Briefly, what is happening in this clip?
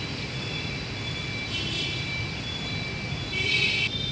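Steady city traffic hum from surrounding streets.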